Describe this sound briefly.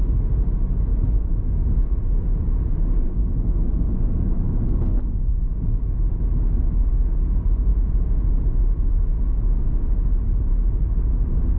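Steady low road rumble of a car cruising at motorway speed, heard from inside the cabin: tyre and engine noise.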